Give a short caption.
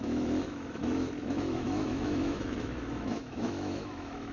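Dirt bike engine under load on a trail, its pitch climbing and falling again and again as the rider works the throttle and gears.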